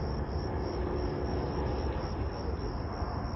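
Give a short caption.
Crickets chirping in a steady high trill that runs on without a break, over a low, even background rumble.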